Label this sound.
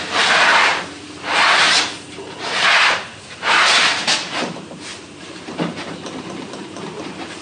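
sled runners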